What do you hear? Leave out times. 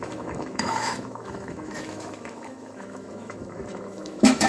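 Metal ladle stirring and scraping in a large aluminium pot of simmering vegetable stew, with scattered clinks against the pot.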